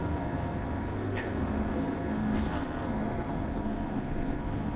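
Mercedes-Benz Citaro Facelift city bus engine idling steadily while the bus stands still, with a brief sharp click about one and a half seconds in.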